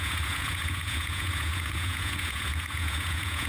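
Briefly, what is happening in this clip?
A vehicle's engine running steadily, a constant low hum with a hiss above it that never breaks.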